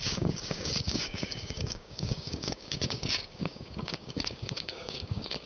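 Irregular crunching and crackling close to the phone's microphone, from snow and the snow-covered robe rubbing against it as he moves through snow.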